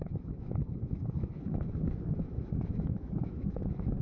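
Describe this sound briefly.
Loud low rumble and rustle of handling noise on a moving handheld camera, with many small clicks and knocks scattered through it.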